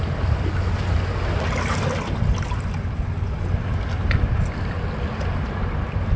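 Sea water washing against shoreline rocks, an even wash with a steady low rumble underneath and a few faint ticks.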